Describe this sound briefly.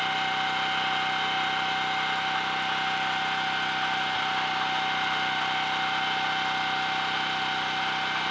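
Small stationary petrol engine running steadily at speed, spinning a motorcycle's front wheel fast, with a steady high whine. The paste-coated brake shoes are set to rub lightly on the drum's high spot, grinding the out-of-round drum that causes front brake judder.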